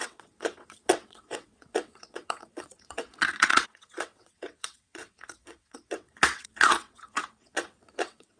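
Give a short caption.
Close-up chewing of wet chalk coated in clay paste.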